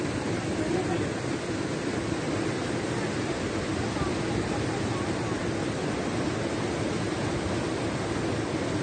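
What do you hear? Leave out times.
Kunhar River's whitewater rapids rushing over rocks, a loud steady rush of a mountain river in high flow.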